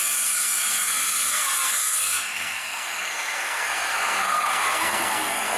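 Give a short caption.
GALAX PRO 185 mm circular saw (1200 W, 24-tooth blade) ripping through a rough wooden plank, its whine wavering in pitch under load.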